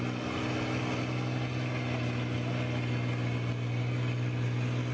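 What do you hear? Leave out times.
Antique tractor engine pulling a weight-transfer sled at full load.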